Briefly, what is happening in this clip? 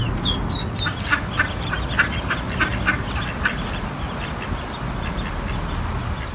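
Ducklings trapped in a storm drain peeping in rapid, continual high-pitched series.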